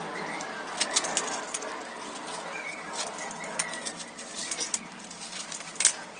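Hand peeler shaving strips of peel off a grapefruit, heard as scattered short scratches and clicks, with a sharper click near the end.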